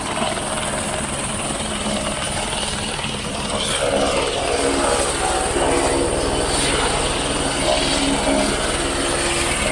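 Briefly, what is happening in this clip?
Airbus AS350 helicopter running close by as it lands on snow and then sits with its engine running and rotor turning: a steady turbine-and-rotor noise with a low rotor hum.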